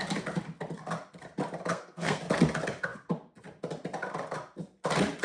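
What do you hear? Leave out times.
Plastic sport-stacking cups clattering in fast runs of dense clicks and taps as they are stacked up into pyramids and brought back down on a mat.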